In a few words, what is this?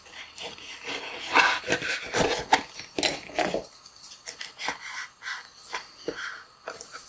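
leather handling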